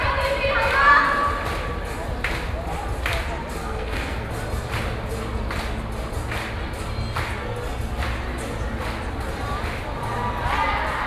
Zhenjiang St., Taipei City - occupied the Legislative Yuan
Student activism, Sit-in protest, People and students occupied the Legislative Yuan
Zhènjiāng Street, 5號3樓, 30 March